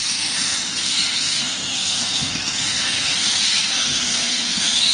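Several 1/8-scale electric RC racing motorcycles running around the track, a high-pitched motor whine whose pitch rises and falls as they speed up and slow for the corners.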